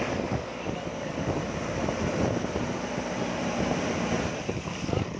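JCB backhoe loader's diesel engine running under load as the front loader bucket shoves a heap of soil and gravel, with scattered crackles from the loose material.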